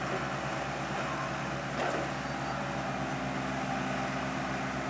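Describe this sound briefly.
John Deere 240 skid steer loader's diesel engine running steadily as the machine drives and works over loose dirt, with a few short sharp knocks.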